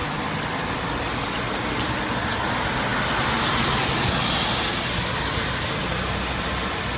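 Car engine idling with a steady low hum, and a rush of passing traffic swelling and fading about three and a half seconds in.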